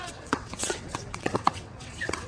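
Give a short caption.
Pickleball paddles hitting a plastic pickleball during rallies: many sharp pops at irregular intervals.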